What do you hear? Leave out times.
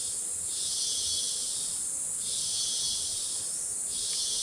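Lowland tropical rainforest insect chorus.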